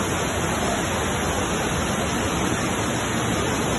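Heavy rain and floodwater making a steady, even rushing noise.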